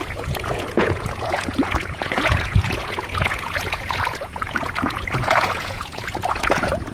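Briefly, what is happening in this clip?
Channel catfish feeding at the surface of a pond, churning and splashing the water in irregular bursts of crackly splashing as they take the feed.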